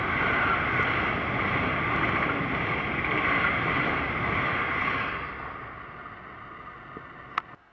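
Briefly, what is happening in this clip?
A freight train of container and trailer wagons rolling past close by, with steady wheel and rail noise. After an abrupt cut, an ICE high-speed electric train passes.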